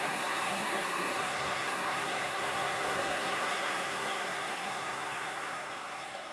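DJI Phantom 2 Vision quadcopter flying overhead, its four electric motors and propellers giving a steady, many-toned buzz that fades out near the end.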